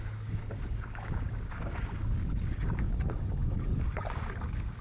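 Water splashing and lapping at the side of a small fishing boat as a hooked crappie is reeled in to it, with short sharp splashes scattered through and a low steady hum underneath.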